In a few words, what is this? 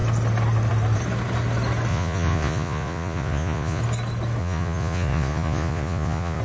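bulldozer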